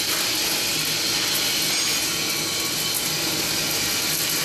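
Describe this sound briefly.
Electric arc welding on steel plate: the steady hiss of the welding arc.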